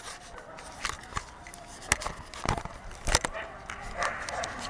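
Irregular clicks and knocks from a handheld video camera being handled and jostled, over a steady background murmur.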